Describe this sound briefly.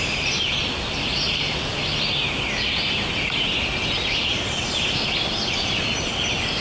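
Woodland dawn chorus of many songbirds singing over one another.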